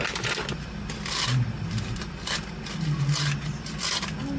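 Kitchen scissors snipping crisp sheets of seasoned laver (gim): several short, crisp cuts about a second apart.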